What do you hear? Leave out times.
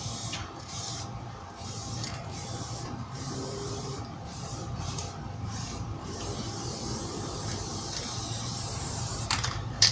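Aerosol spray paint can hissing in repeated short bursts as it is sprayed on wood.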